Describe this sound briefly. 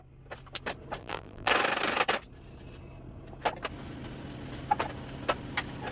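Hand hammer striking the sheet-steel panel of a 1948 GMC pickup tailgate, sharp metallic blows in quick irregular runs, straightening the bent metal.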